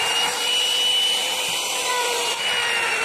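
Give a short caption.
A corded electric drill runs in short revving bursts, boring into a wooden board.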